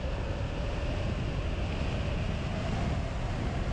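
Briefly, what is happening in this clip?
Airflow rushing over a wing-mounted camera's microphone on a hang glider in flight, a steady low buffeting wind noise. A faint whistle wavers slowly in pitch under the rush.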